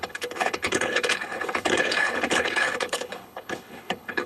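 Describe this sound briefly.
Hand deburring tool's blade scraping around the edge of a freshly hole-sawed 3/4-inch hole in a metal bracket, cleaning off the burr.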